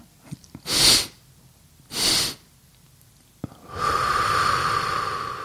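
A person doing a physiological sigh: two quick, sharp inhales through the nose about a second apart, the first louder, then after a short pause and a faint click, one long exhale through the mouth that slowly fades over about two and a half seconds.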